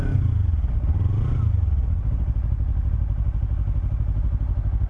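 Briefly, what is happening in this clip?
Kawasaki Ninja 300's parallel-twin engine under way, with wind rushing over the helmet-mounted camera.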